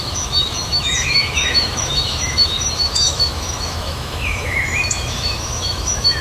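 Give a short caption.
Dawn chorus of songbirds in a spring forest.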